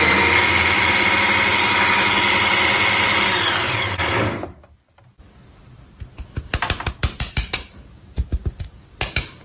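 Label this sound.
coffee grinder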